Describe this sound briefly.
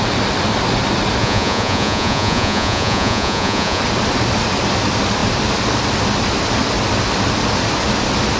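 Steady rush of fast river current and a small dam spillway pouring into the pool, heard from mid-stream.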